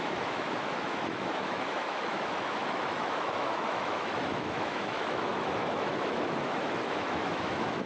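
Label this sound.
ambient noise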